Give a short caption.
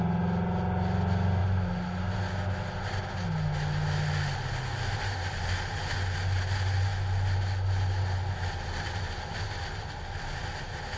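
Ford Mustang's engine and exhaust heard from a hood-mounted action camera.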